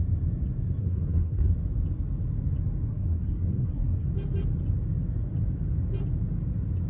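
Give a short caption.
Steady low rumble of a moving car, engine and road noise heard from inside the cabin.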